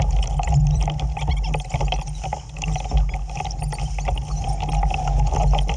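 Wind buffeting the microphone on a small sailboat, with choppy water slapping and splashing against the hull. It cuts off suddenly near the end.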